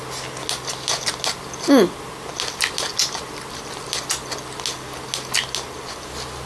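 Close-miked chewing of bánh căn, small Vietnamese rice-flour pancakes: irregular small crunches and wet mouth clicks, a few a second, with a brief falling "mm" a little over one and a half seconds in.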